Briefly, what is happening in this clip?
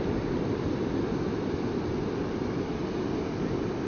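Ocean surf breaking and washing up a sandy beach, with wind buffeting the microphone as a heavy low rumble.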